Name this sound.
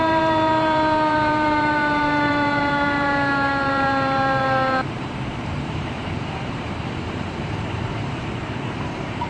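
siren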